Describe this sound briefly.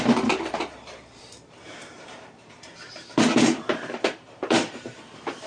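A few sharp clattering knocks of hard objects being handled and set down.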